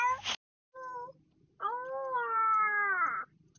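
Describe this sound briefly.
Cat-like meowing.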